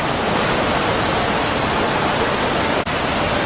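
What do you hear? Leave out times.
Steady rushing hiss of water in the Cloud Forest dome, even and unbroken throughout.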